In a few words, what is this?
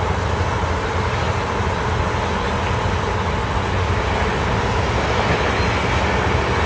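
train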